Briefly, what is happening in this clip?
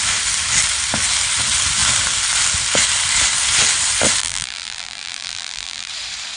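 Diced onion, carrot and celery sizzling and crackling in a stainless frying pan over a campfire.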